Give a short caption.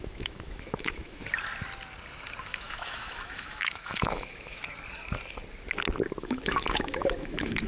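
Sea water sloshing and gurgling around a camera held at the surface as it dips under and breaks through, with sharp splashes and clicks scattered throughout.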